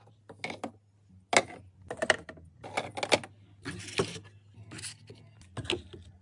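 Hands setting a plastic storage basket, light bulbs and packaged items down on a shelf: a quick series of short clacks, taps and rustles, about one or two a second.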